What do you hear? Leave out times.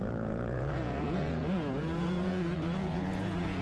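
Dirt bike engine revving hard and easing off again and again as the bike races around a motocross track, its pitch climbing and dropping with the throttle and gear changes.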